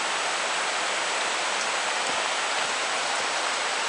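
Steady rushing of a river's rapids, an even hiss of water that neither rises nor falls.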